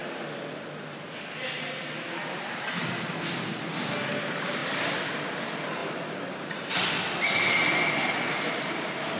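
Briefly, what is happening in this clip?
Ice hockey rink ambience: a steady hubbub of spectators' voices, broken by several sharp cracks of sticks and puck against the ice and boards.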